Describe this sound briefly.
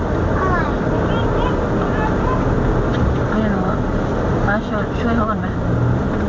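Steady low hum of a car engine running, heard inside the cabin through a dashcam microphone.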